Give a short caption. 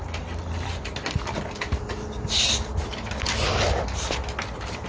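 English bulldog on a wooden deck: a few short noisy huffs of breath, with scattered light clicks as its claws tap the boards while it turns and walks away.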